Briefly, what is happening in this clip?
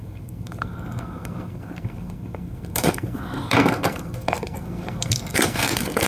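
A shrink-wrapped trading card box being handled and unwrapped: scattered sharp taps and clicks as the box is turned.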